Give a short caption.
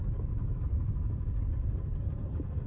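Steady low rumble aboard a fishing boat at sea, with a few faint light clicks as pliers work on a hook and leader.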